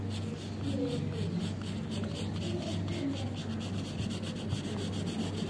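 Pen drawing on paper: faint, quick scratchy strokes, several a second, as the tip is dragged along the lines.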